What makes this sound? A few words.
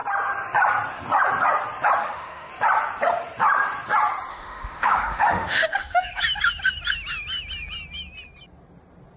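dog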